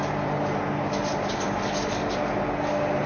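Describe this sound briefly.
CR400BF high-speed train's traction motors whining on several steady tones over the rumble of the train running at speed, with scattered light clicks.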